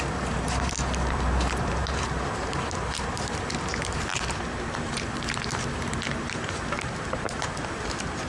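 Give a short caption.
A thin clear plastic wrapper being crinkled and pulled open in the fingers, giving irregular sharp crackles and clicks.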